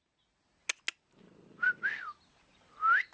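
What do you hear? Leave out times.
A person whistling to catch a coyote's attention.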